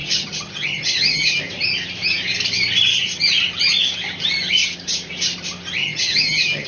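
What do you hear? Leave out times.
Budgerigars chattering: a continuous run of quick, high warbling chirps, clicks and squawks, over a faint steady hum.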